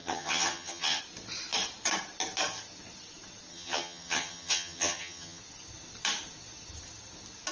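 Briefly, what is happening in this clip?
Metal spoon stirring almonds and raisins frying in ghee in a steel saucepan, clinking and scraping against the pan in clusters of sharp clicks.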